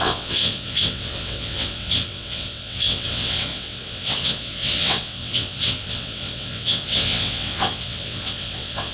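Wooden spatula stirring a crumbly flour-and-oil mixture in a stainless steel bowl, with irregular scrapes and clicks of the spatula against the metal.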